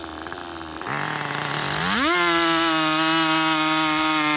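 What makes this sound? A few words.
chainsaw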